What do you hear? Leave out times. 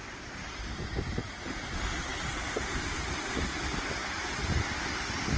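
Waterfall pouring steadily into a plunge pool, a constant rushing.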